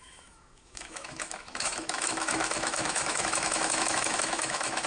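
Black domestic straight-stitch sewing machine sewing cotton fabric. It starts softly about a second in, then runs at a steady speed from about two seconds in, with rapid, even needle ticking.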